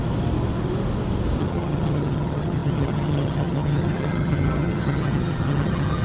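Steel roller coaster train running along its track: a loud, steady rumble that builds slightly, with faint high whining tones coming in about halfway through.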